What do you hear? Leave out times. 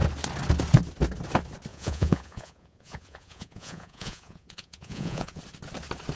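A cardboard box being slit open with a utility knife and handled on the floor: scraping and tearing of tape and cardboard.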